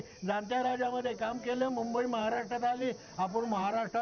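A man talking continuously in Marathi, over a steady high-pitched hiss.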